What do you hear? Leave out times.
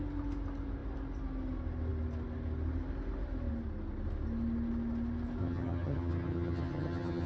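Volvo Olympian double-decker bus's engine running, heard from inside the passenger saloon as a deep rumble. Over it a whining tone rises and falls in pitch a few times.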